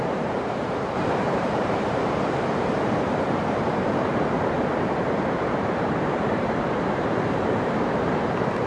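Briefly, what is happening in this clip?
Ocean surf washing up a sandy beach: a steady rush of breaking waves and foam.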